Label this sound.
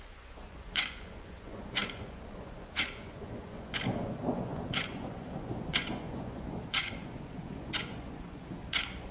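clock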